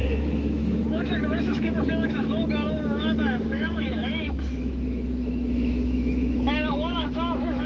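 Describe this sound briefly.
Steady low hum and rumble of the tour boat's motor. Over it run voices or calls whose pitch wavers rapidly, on and off.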